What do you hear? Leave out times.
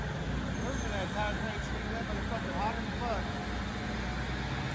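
Steady low rumble of a crane at work hoisting a lattice tower-crane mast section, with wind buffeting the microphone and faint voices in the background.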